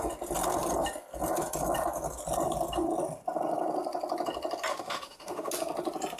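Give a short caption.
Electric hand mixer whirring, its wire beaters churning thick cookie dough in a glass bowl as flour is worked into the creamed butter and sugar.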